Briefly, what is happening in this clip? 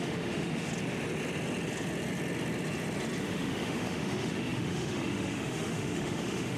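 A procession of vintage motorcycles, mopeds and scooters riding slowly past one after another, many small engines running together in a steady, continuous mix.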